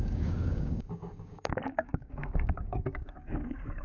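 Wind buffeting the microphone for about a second, then it cuts off suddenly to a string of sharp clicks and knocks from gear being handled in a fishing boat.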